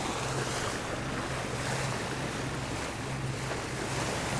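Jeanneau Sun Odyssey 440 sailboat motoring slowly on its diesel engine: a steady low engine hum under the rush of water along the hull and wind buffeting the microphone.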